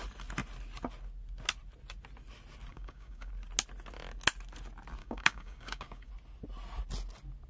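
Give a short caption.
Clear plastic blister packaging and its card backing being pried and peeled apart by hand.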